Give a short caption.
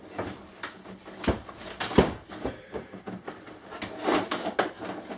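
Irregular knocks and clatter of loose items being handled and moved about while a workshop drawer is cleared out by hand.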